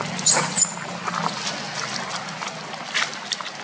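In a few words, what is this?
monkey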